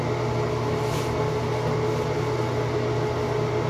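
Steady hum of a room ventilation fan, with a faint brief rustle about a second in as the curly wig is pulled on.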